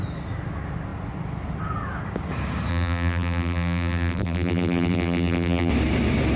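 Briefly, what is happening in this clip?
Crows cawing several times over a steady low outdoor rumble.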